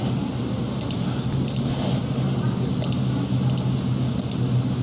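Computer mouse clicks: about half a dozen short clicks spaced irregularly, each a quick press-and-release pair, over a faint steady low hum.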